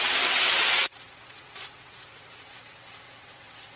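A loud burst of hiss from the open voice-activated headset intercom microphone, lasting about a second after the instructor's words and cutting off suddenly as the mic closes. After that comes the faint, steady drone of the light plane's engine in the cabin.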